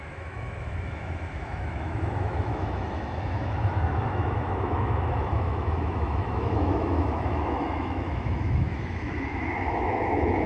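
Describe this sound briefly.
Jet engines of a Spirit Airlines Airbus A320neo running up as it rolls down the runway.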